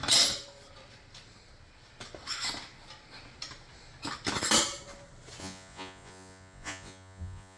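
Steel Motion Pro tire irons clinking and knocking against the wheel rim as a dirt bike tire is levered onto it in small bites. Two sharp metal clinks stand out, one at the very start and one about halfway, with softer taps and clicks between.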